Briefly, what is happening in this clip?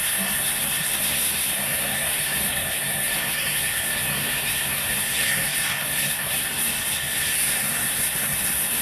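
Brazing torch flame hissing steadily on a copper refrigerant line, with a faint steady whistle.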